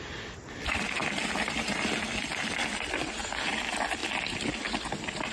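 Mountain bike tyres rolling over a loose gravel and stone track: a steady crackle of crunching stones with sharper clicks and pops, starting about half a second in.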